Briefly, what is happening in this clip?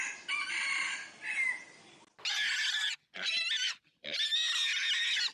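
A run of different animals' calls, one after another.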